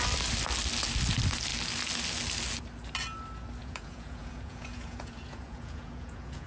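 Chopped beef and melted cheese sizzling loudly on a flat-top griddle, with a sharp click about half a second in. The sizzle cuts off about two and a half seconds in, leaving only a few faint ticks.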